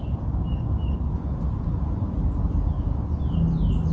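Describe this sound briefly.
Small hanging wind chime clinking and ringing in three short bursts.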